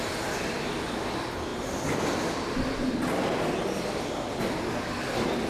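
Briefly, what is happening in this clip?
Electric short course RC trucks with 13.5-turn brushless motors racing on an indoor dirt track: a steady whir of motors and tyres.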